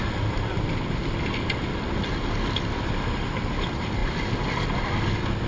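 Steady low rumble and wash of a sportfishing boat and the water along its hull, with a few faint ticks about one and a half to three and a half seconds in.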